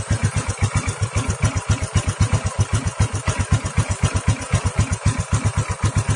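Honda RS 125 Fi's air-cooled single-cylinder four-stroke engine idling, heard close up with an even beat of about eight firings a second. The owner finds it sounds a little off, with the oil long overdue for a change and the cam chain tensioner spring and valve clearance due for attention.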